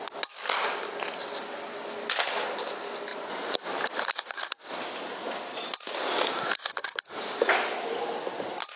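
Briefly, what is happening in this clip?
Air rifle shots and sharp clicks at irregular intervals, some in quick clusters, over a steady low hiss. The sound cuts out abruptly several times.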